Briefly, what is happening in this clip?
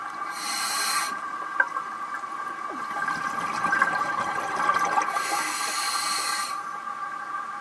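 Scuba diver breathing through a regulator underwater.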